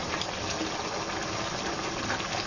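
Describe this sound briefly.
Creamy beef curry simmering in a non-stick frying pan over a lit flame: a steady soft hiss with scattered small pops of bursting bubbles.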